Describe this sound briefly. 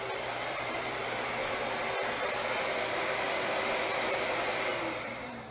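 Bissell Featherweight bagless stick vacuum running on a hardwood floor, a steady motor whir whose level wavers as it is pushed around.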